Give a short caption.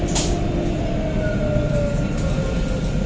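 Electric tram running, heard from inside the car.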